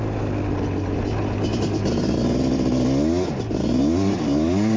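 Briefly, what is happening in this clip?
Suzuki LT500R Quadzilla's 500cc single-cylinder two-stroke engine, breathing through an FMF Fatty pipe and Powercore silencer, revving hard through repeated accelerations, the pitch climbing and dropping again and again.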